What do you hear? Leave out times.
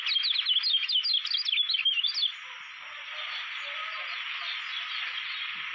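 A caged white-eye (kecial kuning) singing in bursts of rapid, high twittering.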